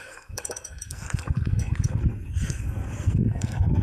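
Spinning reel being cranked while playing a hooked snakehead: a low rumble of handling noise with many fast small clicks, starting about half a second in and growing louder near the end.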